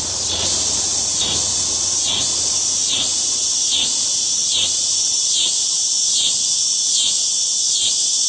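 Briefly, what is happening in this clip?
Cicada singing at close range.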